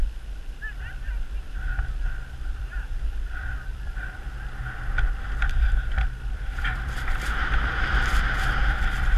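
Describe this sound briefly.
Skis sliding and carving over snow during a downhill run, with wind rumbling over the camera's microphone and a steady whistle running through it.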